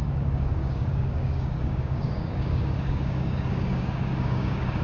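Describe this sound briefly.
City street traffic.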